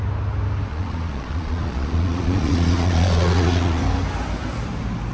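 Outdoor unit of a 1989 Carrier TECH2000 heat pump (38YG018) running, with a steady low hum from its original Tecumseh compressor and condenser fan. A broad rushing noise swells and fades about midway.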